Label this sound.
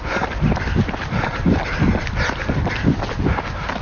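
footsteps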